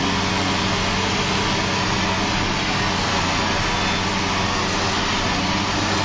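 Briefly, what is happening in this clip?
John Deere 6920S tractor's six-cylinder diesel running steadily under load, pulling a five-furrow Dowdeswell plough.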